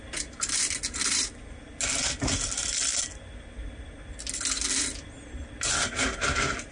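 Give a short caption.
Whole roasted coffee beans rattling and clattering against stainless steel as they are scooped from a metal canister and tipped into a stainless steel hand coffee grinder, in repeated short bursts.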